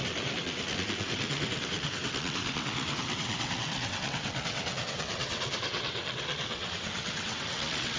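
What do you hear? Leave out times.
Freight train cars rolling past, with a steady noise of wheels on rail.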